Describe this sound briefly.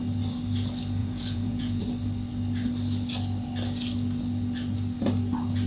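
Fingers mixing and squeezing rice with curry on a metal plate: faint soft squishing and small scattered clicks, over a steady low hum.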